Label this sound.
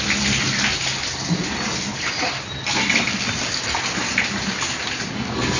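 running water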